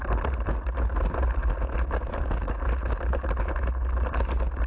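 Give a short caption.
Wind buffeting the microphone together with the wheels of a dog-drawn rig rolling over a rough grass-and-dirt forest track: a steady rushing rumble with many small knocks and rattles from the rig jolting over the ground.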